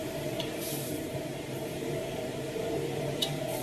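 Chopsticks turning bean curd sticks in a metal wok over a steady low hum, with a light click about half a second in and another near the end.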